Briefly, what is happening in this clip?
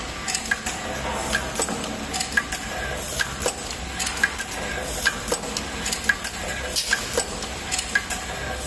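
Inner-and-outer tea bag packing machine running.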